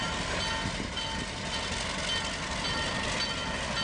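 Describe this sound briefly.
Diesel locomotive air horn sounding the grade-crossing signal, long, long, short, long, over the steady running of an approaching consist of Chicago & North Western diesels led by an Alco RSD5.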